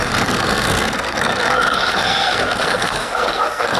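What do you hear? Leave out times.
Running noise of an RC car picked up by a camera mounted on the car as it drives over packed snow, loud and steady.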